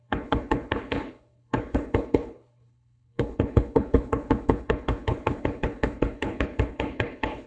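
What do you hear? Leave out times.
A rotary tool with a small cutting disc whines as it cuts sheet metal.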